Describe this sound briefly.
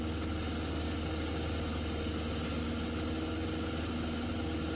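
Single-engine light aircraft's piston engine and propeller running steadily in flight, a constant low drone heard inside the cockpit.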